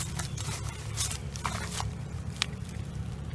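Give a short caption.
Scattered small knocks and rustles of handling.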